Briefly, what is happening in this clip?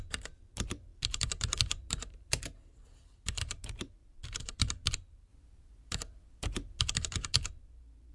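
Typing on a low-profile mechanical keyboard with Cherry MX Red linear switches and 3D-printed PLA keycaps, in quick bursts of keystrokes with short pauses between.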